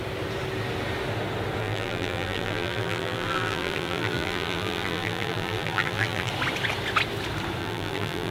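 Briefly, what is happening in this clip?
Rolls-Royce Boat Tail rolling slowly over cobblestones: a steady low rumble of tyres on stone and a quiet engine.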